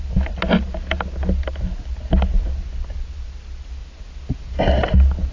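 Water heard through an underwater camera housing: a low steady rumble with scattered sharp clicks and knocks, then a brief burst of splashing and sloshing near the end as the camera comes up at the surface.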